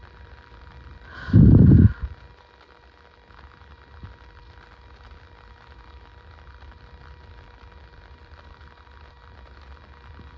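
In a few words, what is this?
breath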